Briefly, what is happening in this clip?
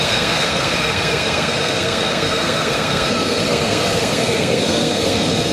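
Fighter jet engines running: F-35A Lightning II single turbofans, a steady rushing noise with a high whine and a lower hum.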